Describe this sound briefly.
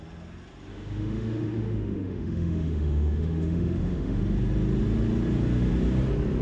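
Toyota 1KD-FTV four-cylinder turbodiesel in a Hilux pulling under acceleration, heard from inside the cab.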